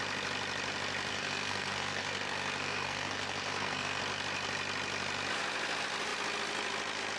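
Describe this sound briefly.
McCormick B275 tractor's four-cylinder diesel engine running steadily; its note shifts abruptly a few times.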